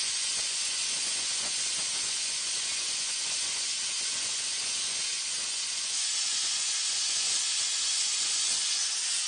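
Pressure cooker on a wood fire venting steam in one loud, steady hiss for about ten seconds, releasing built-up pressure, then cutting off sharply.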